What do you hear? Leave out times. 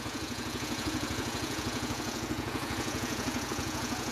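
Engine-driven homemade circular sawmill running steadily, its large blade sawing a trembesi log into boards.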